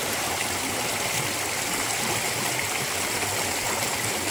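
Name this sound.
stream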